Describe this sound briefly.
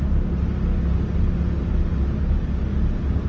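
Inside an Alexander Dennis DL20 double-decker bus on the move.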